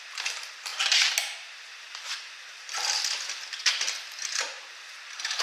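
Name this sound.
caster wheels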